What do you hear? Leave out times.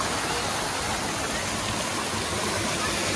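Small waterfall and rocky creek rushing steadily.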